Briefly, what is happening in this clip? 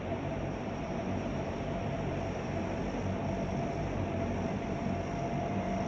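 Super Guppy's turboprop engines running loud and steady with propellers turning, a steady whine over the noise.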